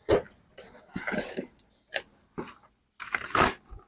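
A box and its packaging being handled as it is opened and unpacked: scattered rustles, scrapes and knocks, the loudest a little over three and a half seconds in.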